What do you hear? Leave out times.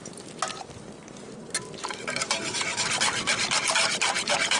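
Wire whisk stirring hot cocoa in a blue enamel camp pot, the wires scraping and clicking against the pot's sides.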